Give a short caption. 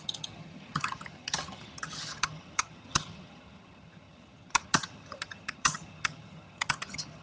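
Typing on a computer keyboard: scattered keystrokes in short, irregular bursts with pauses between them.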